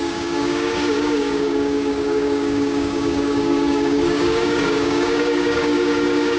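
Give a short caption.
Tweetsie Railroad No. 12 steam locomotive's chime whistle sounding one long, several-note blast with slight dips in pitch.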